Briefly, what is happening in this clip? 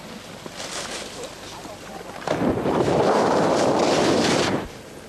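Skis scraping and skidding across snow.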